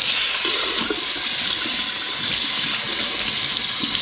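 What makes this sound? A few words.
water tap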